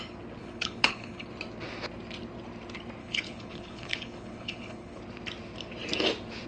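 Close-miked eating: wet mouth smacks and chewing of rice and soft boiled bottle gourd, with a few sharp clicks, over a faint steady hum.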